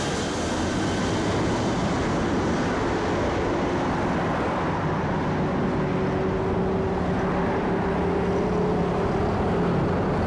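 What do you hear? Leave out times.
Airbus A320 jet airliner passing low overhead on final approach and moving away.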